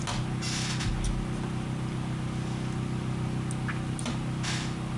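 A few sharp computer mouse clicks and keystrokes, one about a third of a second in and another about four seconds in, over a steady low electrical hum.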